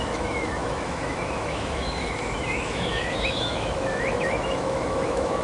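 Small songbirds chirping and twittering faintly in short, quick notes, some sliding up or down in pitch, over steady low outdoor background noise.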